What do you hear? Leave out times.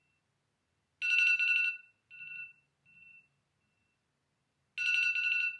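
iPhone alarm tone ringing. It starts faintly.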